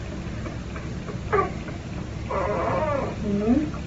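A month-old baby fussing faintly: a short cry about one and a half seconds in, then a longer whimpering cry of about a second near the end.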